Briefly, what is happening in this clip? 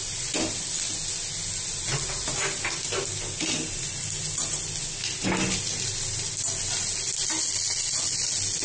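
Red lentil fritters sizzling steadily in hot oil in a steel wok, with scattered scrapes and knocks of a spatula on the steel pan and plate as they are lifted out.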